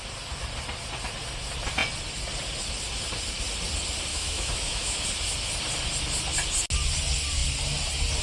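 Steady outdoor hiss with a fluctuating low rumble, typical of wind on the microphone, cut off abruptly about seven seconds in and picked up again with a stronger low rumble.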